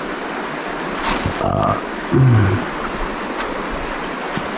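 Shallow rocky stream running over a riffle, a steady rushing of water. About a second and a half and two and a half seconds in, two short vocal sounds rise above it, the second falling in pitch.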